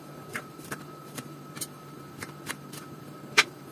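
Kitchen knife slicing strawberries on a plastic cutting board: light, irregular clicks as the blade comes down on the board, about eight in four seconds, the loudest near the end.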